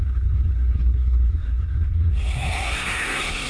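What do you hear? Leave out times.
Steady low rumble from the towing vehicle.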